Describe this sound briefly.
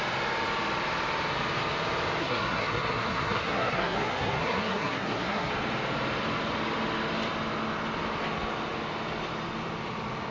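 Vehicle engine running steadily as it drives along.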